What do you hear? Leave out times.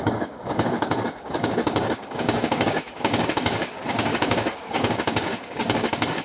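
Electric locomotive gives a short two-note horn.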